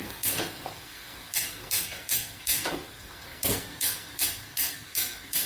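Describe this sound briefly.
Gas hob spark igniter clicking while a burner knob is held in: a single sharp tick.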